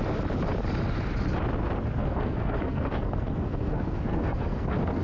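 Loud, steady wind noise buffeting the microphone while riding a KTM Duke 250 motorcycle, with most of the rush in the low end.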